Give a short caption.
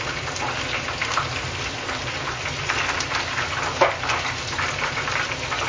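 Karaage (Japanese fried chicken) deep-frying in a pot of hot oil: a steady sizzle full of small crackles and pops.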